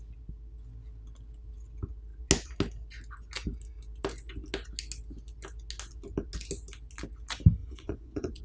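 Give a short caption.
Scattered faint clicks and crackles of a Google Pixel 9a's battery pull tab and its adhesive being peeled and tugged by hand. The tab is not freeing the battery from its strong adhesive.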